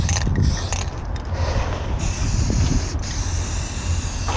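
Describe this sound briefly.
Aerosol spray-paint can hissing against a wall in repeated bursts of varying length, cutting off briefly between strokes, over a steady low rumble.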